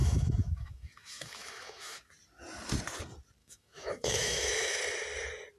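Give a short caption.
Handling noise close to a phone microphone as a book is opened and its pages are handled.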